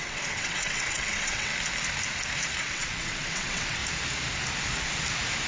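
Typhoon gale wind rushing at a window: a steady noisy rush, with a low rumble of wind buffeting the microphone and a few faint high ticks.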